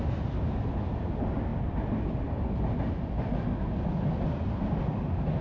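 Indian Railways express of LHB coaches running through a station, heard from on board the coach: a steady, loud rumble and rattle of wheels on rail with some clickety-clack.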